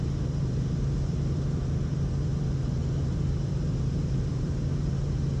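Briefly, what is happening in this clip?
Helicopter running, most likely in flight: a loud, steady drone of rotor and engine with a strong low hum that does not change.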